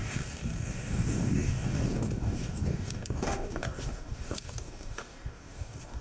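Wind rushing over the camera microphone as a mountain bike rolls fast down a dirt singletrack. Sharp clicks and rattles from the bike come as it passes over roots and rocks, most of them between about two and a half and four and a half seconds in.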